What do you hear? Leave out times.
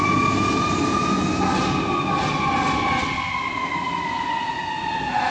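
Fire ladder truck responding with its siren wailing, each cycle rising quickly and falling off slowly.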